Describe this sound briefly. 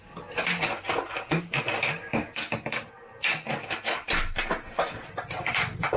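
Cola opened and poured from a plastic bottle into a stemmed glass.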